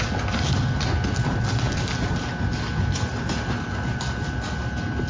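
Hoofbeats of a grey horse trotting under a rider on sand arena footing, in a steady rhythm.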